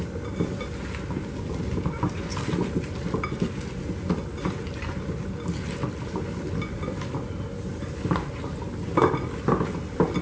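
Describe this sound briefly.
Hands tossing oil-coated chopped vegetables in a glass mixing bowl.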